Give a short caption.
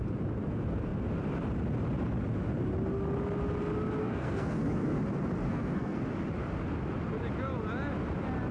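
Wind rushing over the microphone during a tandem parachute descent under an open canopy, a steady low rumble.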